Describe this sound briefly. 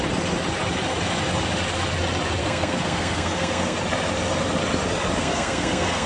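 Kubota DC-105X combine harvester running: a steady low diesel engine drone with a constant mechanical wash over it.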